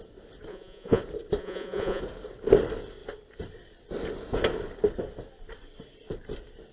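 A firefighter's boots and gear knocking and clanking on a metal ladder and corrugated sheet-metal roofing while climbing, in irregular knocks, the loudest about two and a half seconds in and again about four and a half seconds in.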